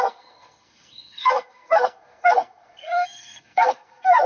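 Six-month-old black and tan coonhound barking treed at the base of a tree, head up. About six short, sharp barks come through, with one longer drawn-out bark about three seconds in.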